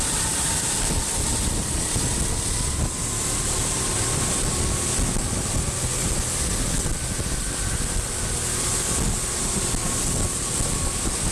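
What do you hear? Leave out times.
Vehicle engine running steadily at speed under heavy wind noise on the microphone, its pitch drifting gently up and down.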